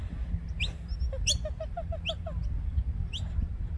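Birds chirping: sharp, high, upward-sweeping chirps repeated about twice a second, with a quick run of lower notes about a second in, over a steady low rumble.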